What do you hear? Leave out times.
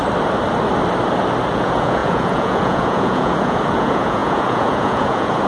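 Shallow river water running steadily over a flat rock bed, an even rushing with no breaks.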